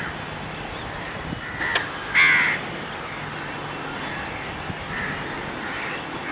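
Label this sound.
crow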